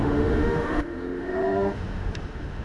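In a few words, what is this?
motorcycle engine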